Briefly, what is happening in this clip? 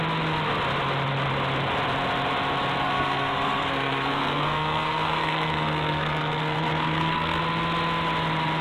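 Motorcycle engine running at steady revs.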